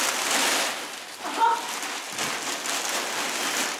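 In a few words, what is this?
wrapping paper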